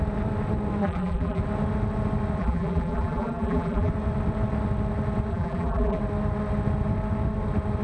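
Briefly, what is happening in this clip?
DJI quadcopter drone's motors and propellers heard from on board.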